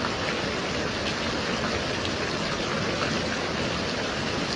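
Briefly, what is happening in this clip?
Gentle rain falling steadily, an even hiss with a few sharper drop ticks here and there.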